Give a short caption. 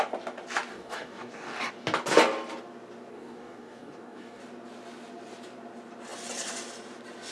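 Kitchen handling noise.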